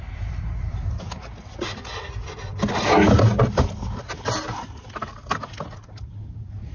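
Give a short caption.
Handling noises.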